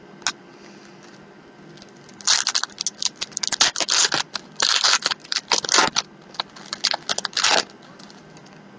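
Trading card pack wrapper being torn open and crinkled: a quick run of crackly rustles lasting about five seconds, after a single click near the start.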